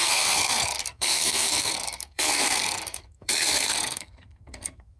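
Milwaukee cordless ratchet running in four bursts of about a second each, spinning out the 10 mm bolts that hold the alternator bracket; it stops a little past four seconds in.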